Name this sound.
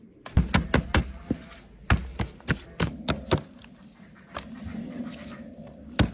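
knocking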